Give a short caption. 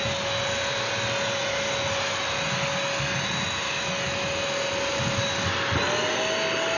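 BISSELL CrossWave wet/dry vacuum-mop running steadily, with a motor whine over the rush of suction and the brush roll, as it picks up sticky paw prints and pet hair from a hard floor.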